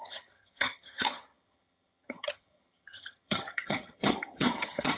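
Sharp knocks and clicks as a cardboard single-shot firework tube is handled and its cap is pried at with a short screwdriver: two light clicks about a second in, then five sharp knocks in quick succession near the end.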